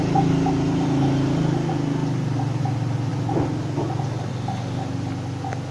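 A low, steady hum made of several pitches, slowly fading away, with faint soft ticks over it.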